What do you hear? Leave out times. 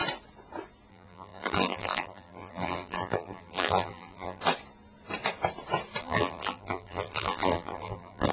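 A model Leopard tank being crushed under sneakers: irregular cracks, snaps and crunches of breaking pieces as the shoes tread and grind on it.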